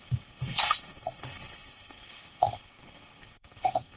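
A few faint computer mouse clicks while a screen share is set up, the sharpest and loudest just under a second in and a quick pair near the end.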